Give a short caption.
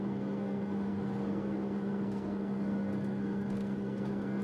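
Boeing 757-200's turbofan engines heard from inside the cabin over the wing during the climb after takeoff: a loud, steady drone with a strong low hum and fainter higher whining tones over a rush of air.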